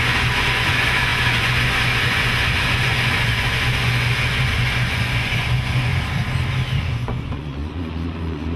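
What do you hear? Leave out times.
Twin MerCruiser 7.4L MPI big-block V8 inboards running at idle, heard close up from the open engine bay.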